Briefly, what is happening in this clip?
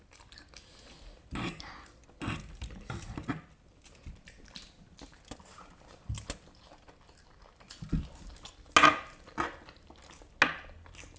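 Eating sounds from a plate of masala Maggi instant noodles: cutlery clinking and scraping against plates in irregular sharp clicks, with chewing and slurping between them.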